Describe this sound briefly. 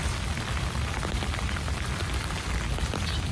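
Steady rain falling on the park, an even patter, with now and then the sharp tick of a single drop landing close by.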